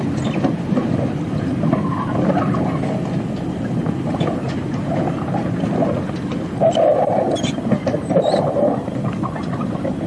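Train of narrow-gauge open rail wagons moving past with a continuous clatter and scattered metallic clanks, dragging rails pulled up from the sleepers. The clatter is thickest about six and a half to eight and a half seconds in.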